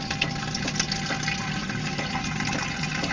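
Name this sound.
water filling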